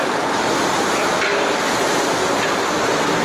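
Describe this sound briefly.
Long metal ladle stirring through a large pot of vegetables and rice over a wood fire, against a steady rushing background noise.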